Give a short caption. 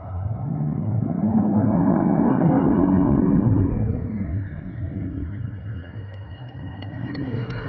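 US Air Force Thunderbirds F-16 fighter jets flying low overhead on their landing approach.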